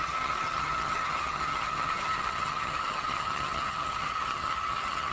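Torsa lathe running while a boring tool, hand-fed by the compound slide, cuts a conical bore in cast iron. The result is a steady cutting sound with an even high tone.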